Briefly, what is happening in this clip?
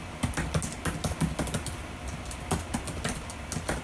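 Typing on a laptop keyboard: quick, irregular key clicks in runs.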